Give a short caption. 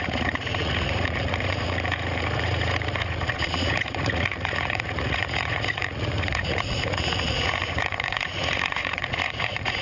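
ATV engine running steadily while riding, a constant low drone with a wide rushing noise of the ride over it.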